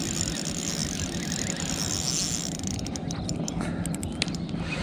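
Daiwa TD Sol III 2500 spinning reel being wound to retrieve a hooked fish: a steady gear whir, with a run of quick clicks about three seconds in.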